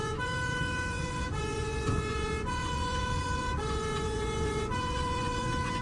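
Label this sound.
siren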